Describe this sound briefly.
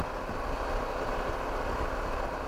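Harley-Davidson Pan America's V-twin running at highway speed, heard under steady wind rush and buffeting on the camera microphone.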